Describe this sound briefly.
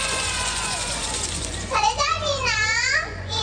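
Young girls' high-pitched voices calling out together in short shouts.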